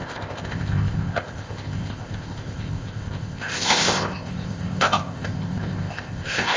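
Marion steam shovel at work, its machinery running with a steady low hum, broken by short bursts of hissing about four seconds in, about five seconds in and again near the end.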